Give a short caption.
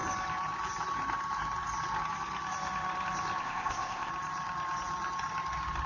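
Battery-powered toy sewing machine running: the steady whine of its small electric motor.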